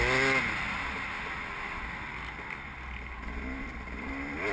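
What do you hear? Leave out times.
KTM enduro motorcycle engine revving up and down over and over as the bike is ridden off-road, with scattered sharp knocks from the rough trail.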